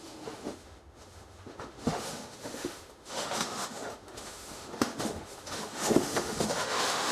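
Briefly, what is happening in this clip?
Cardboard box being handled and opened: knocks, scrapes and flap noises from the cardboard.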